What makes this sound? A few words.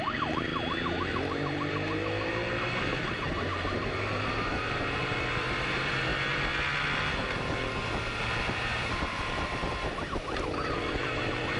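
police siren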